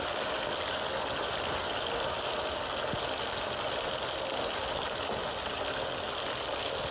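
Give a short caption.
Whole fish frying in hot oil in a frying pan.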